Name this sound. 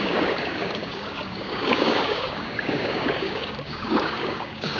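waves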